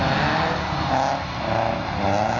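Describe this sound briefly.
Opel Manta's engine revving hard, its pitch climbing and falling again and again as the car is driven in a drift, with tyres squealing over it.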